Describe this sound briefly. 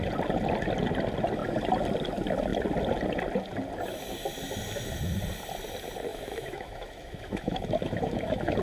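Scuba diver breathing through a regulator underwater.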